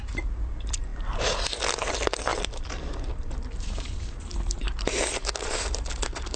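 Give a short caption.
Close-miked eating of marinated small crabs: crunching and biting through the shells, with wet crackling, sucking and chewing and several louder crunches, over a steady low hum.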